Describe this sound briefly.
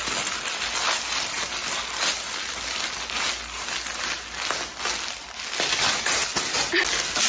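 Plastic courier mailer bag crinkling and tearing as it is pulled open by hand, a dense run of crackles and rustles.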